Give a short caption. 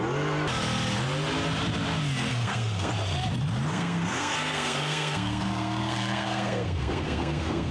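Rock bouncer buggy engines revving hard under full throttle, the pitch climbing and dropping again and again as the buggies claw up a steep dirt climb. The sound changes abruptly a few times as one buggy's engine gives way to another's.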